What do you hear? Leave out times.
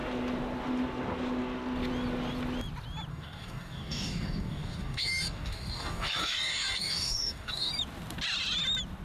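A motorboat engine runs with a steady hum over a low rumble of wind and water.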